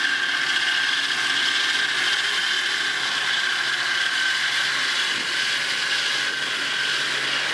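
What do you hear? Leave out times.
Zetor 9641 tractor's four-cylinder diesel engine running steadily under load, driving a Vicon mower through standing hay.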